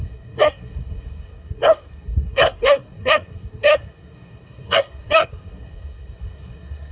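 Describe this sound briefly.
A dog barking.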